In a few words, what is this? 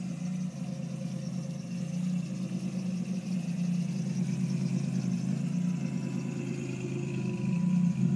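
car engine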